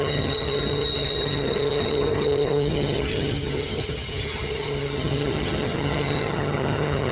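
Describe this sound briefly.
Amtrak passenger coaches rolling past, their wheels squealing in several high steady tones that shift from car to car over the rumble of the train, with a few sharp clicks from the rails.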